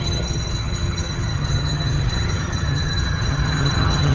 Wufu Rd., Luzhu Dist. - Altar and traffic sound
Altar and traffic sound, Dog sounds
Taoyuan City, Taiwan